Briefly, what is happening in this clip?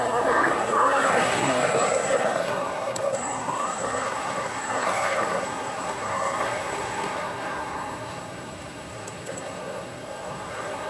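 Radio-controlled model airplane's motor and propeller running on the ground.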